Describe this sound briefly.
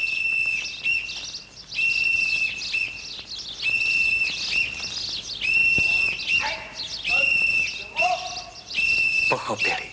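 Birds chirping busily in many short, quick calls.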